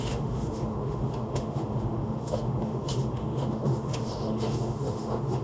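A person biting into and chewing breaded fried chicken, with short crisp crunches scattered through, over a steady low hum.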